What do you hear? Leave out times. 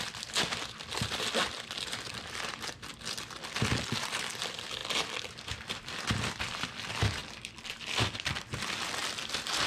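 Plastic wrapper of an instant ramen packet crinkling and crackling as it is pulled and twisted by hand, with sharp crackles throughout; the packet is hard to open.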